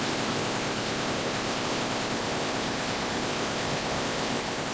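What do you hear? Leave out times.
Steady rushing of a waterfall, water pouring over rocks and a wooden weir, an even hiss that does not change.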